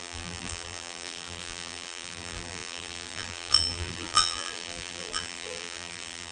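Beef and vegetables sizzling steadily in a frying pan on a portable gas stove. A few sharp clinks of a utensil against a bowl, the two loudest about three and a half seconds in, half a second apart.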